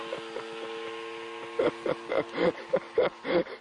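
Engine of a radio-controlled model tow plane running at a steady pitch overhead. Short irregular bursts of noise break over it, mostly in the second half.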